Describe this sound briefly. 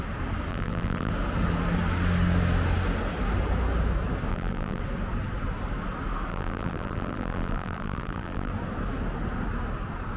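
Road and traffic noise heard from a moving bicycle.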